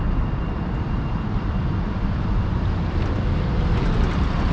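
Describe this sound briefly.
Road traffic at night: a steady low rumble of engines and tyres.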